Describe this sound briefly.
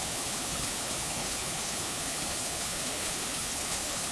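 Waterfall falling into a rock pool: a steady, even rush of water.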